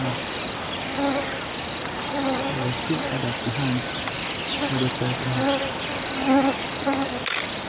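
Insects calling in the bush: a steady, high-pitched pulsing trill that runs on evenly, with one sharp click near the end.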